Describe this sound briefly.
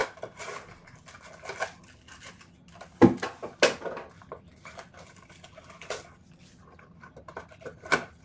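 Plastic wrapping crinkling and cardboard rustling as a Bowman Chrome hobby box of baseball cards is unsealed and its foil packs pulled out. The sound comes in irregular bursts of crackling and clicks.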